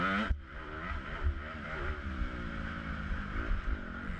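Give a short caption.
Motocross bike engine heard from the rider's helmet camera, revving up and down in repeated rising sweeps under hard acceleration, with wind buffeting the microphone.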